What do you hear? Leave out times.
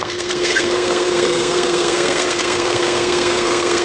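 Steady hum of sawmill-shop machinery running, with wooden boards knocking and clattering as they are handled.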